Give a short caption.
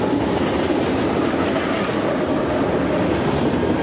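Freight train passing close by: the diesel locomotive's horn sounds one long chord whose pitch drops as the engine goes past.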